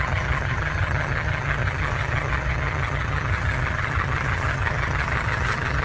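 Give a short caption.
Ursus C-330 M tractor's two-cylinder diesel engine idling with an even beat.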